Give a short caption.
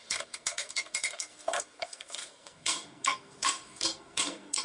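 A hammer tapping on an old bearing used as a driver, pushing the new rear bearing onto an SM465 transmission mainshaft: metal-on-metal taps.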